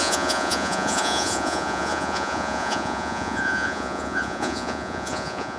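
Crawler bulldozer's diesel engine running steadily at close range, with a couple of short high squeaks about halfway through.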